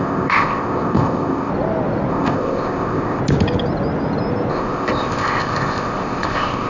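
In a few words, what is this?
impacts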